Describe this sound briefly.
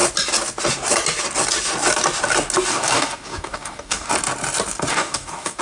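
Pre-cut foam board strips being broken free and peeled out of their slots from the paper backing, with the foam sheets handled on a table: a long run of irregular crackles and clicks.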